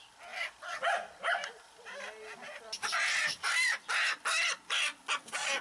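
Domestic chickens clucking, then from about halfway a loud run of harsh, repeated squawks, about two or three a second: the alarm call of a hen being caught by hand.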